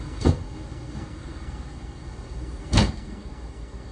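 Two sharp knocks about two and a half seconds apart, the second a little louder: wooden RV cabinet doors being shut, over a steady low background hum.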